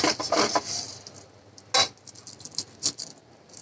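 Serving spoon scraping and knocking against an aluminium pressure cooker and a steel plate while dishing out khichdi. A quick run of clicks and scrapes in the first second, a sharp knock about two seconds in and another about a second later, then faint soft ticks.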